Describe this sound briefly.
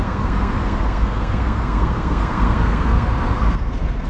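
Street ambience with road traffic passing, broken into several segments that change abruptly.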